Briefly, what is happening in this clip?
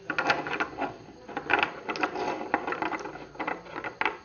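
Plastic lipstick tubes being set down and lined up on a tabletop.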